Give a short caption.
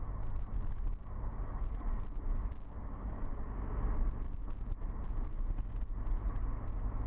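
Motor vehicle driving at a steady speed on the open road: a continuous, even low rumble of engine and road noise.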